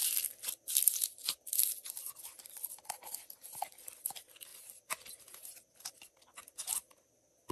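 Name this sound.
slime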